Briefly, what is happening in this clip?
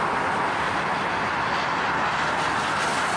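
Boeing 777-300ER's GE90 jet engines: a loud rush as the airliner passes low on approach, fading steadily as it lands and rolls out.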